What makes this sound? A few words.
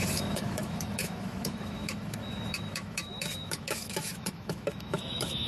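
spoon and pot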